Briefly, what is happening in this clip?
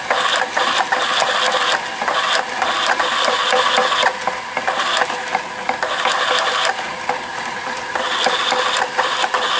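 An Electric Eel Wheel electric spinning wheel running, its motor turning the flyer and bobbin with a steady whir and an irregular clatter of clicks.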